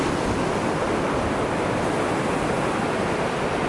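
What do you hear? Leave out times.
Ocean surf breaking along the shore: a steady, unbroken wash of waves.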